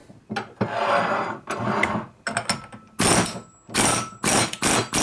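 Air impact wrench hammering on a nut of a Harley-Davidson knucklehead crankshaft flywheel assembly, breaking it loose to split the flywheels. First a lighter, quieter run, then four loud short bursts about half a second apart in the second half.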